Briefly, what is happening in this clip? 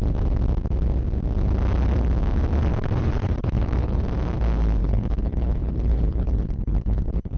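Audio of a room shaking in an earthquake, slowed down sixteen times and bass-boosted so that it becomes a very loud, deep rumble.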